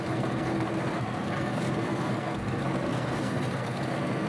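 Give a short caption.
Engine-driven hammer mill running at full speed, grinding maize stalks fed into it by hand.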